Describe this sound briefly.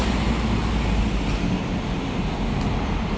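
Steady low rumble of background noise in a car workshop area.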